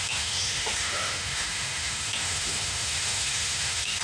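Shredded carrots and vegetables sizzling in a wok over a wood fire, with a steady hiss, while a metal spatula stirring them clinks against the pan a few times.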